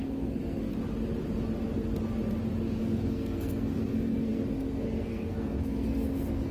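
Steady low mechanical hum and rumble carrying two faint steady tones, with a few faint light clicks.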